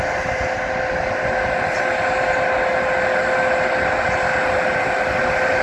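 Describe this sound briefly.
EP2K electric locomotive departing with a passenger train and passing close by.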